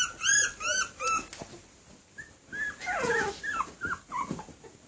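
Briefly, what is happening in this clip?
A litter of 12-day-old puppies whimpering and squeaking.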